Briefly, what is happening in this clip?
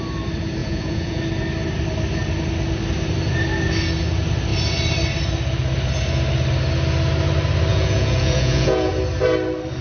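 Norfolk Southern freight train rolling around a tight curve, its car wheels squealing against the rail in several steady high tones.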